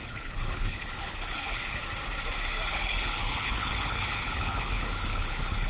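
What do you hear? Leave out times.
Motorcycle moving slowly through traffic, heard from a mount on the bike: a steady engine and road hum, with occasional short low thumps.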